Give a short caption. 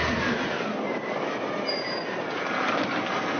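Automated side-loader garbage truck at work: the engine revs up and down while the hydraulic whine rises and falls in repeated swells.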